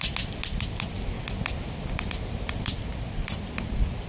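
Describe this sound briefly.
Campfire crackling.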